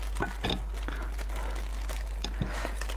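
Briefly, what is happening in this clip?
Disposable plastic gloves crinkling and sharp, sticky clicks as hands tear apart cooked goat head meat and bone, five or six distinct clicks spread through it. A steady low hum runs underneath.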